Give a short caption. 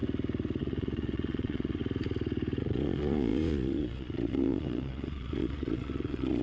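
Off-road vehicle engine running and revving up and down while riding, its pitch rising and falling repeatedly.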